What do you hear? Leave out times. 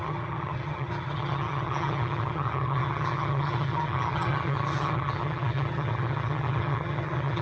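Muffled, steady noise of a crowd jostling in a doorway, under a constant low hum, slowly growing louder. It is picked up by a phone's microphone.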